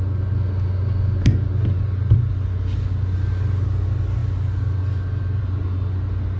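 A steady low hum, with two short clicks about a second and a half and two and a half seconds in.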